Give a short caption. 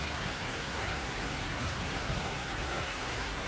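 Steady heavy rain falling and pouring off a roof.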